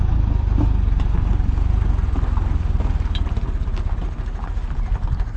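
Engine of a Foton light box truck running as the truck reverses out of shallow river water onto the gravel bank, a steady low rumble that eases off near the end.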